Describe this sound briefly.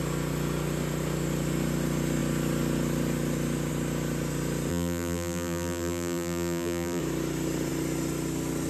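Kohler gas engine of a Wood-Mizer LX55 portable band sawmill running steadily and driving the band blade, which is sawing eastern red cedar.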